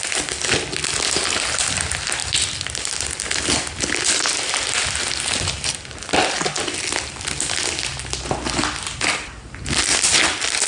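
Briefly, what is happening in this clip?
Hands squeezing and kneading a thick slime full of small foam beads, making wet squishing and crackling.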